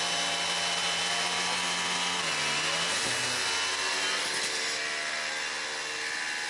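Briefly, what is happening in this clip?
Cordless angle grinders cutting through steel rebar under a hanging load: a steady motor whine over a grinding hiss.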